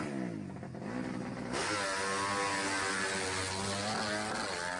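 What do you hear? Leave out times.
Motorcycle engine running, its pitch dropping and rising again as it is throttled back and revved.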